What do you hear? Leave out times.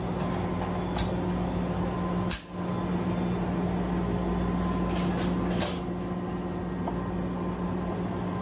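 Steady hum of kitchen refrigeration machinery with a strong low tone.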